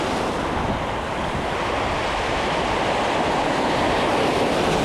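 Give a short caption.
Steady wash of waves and surf against a jetty, with wind buffeting the microphone.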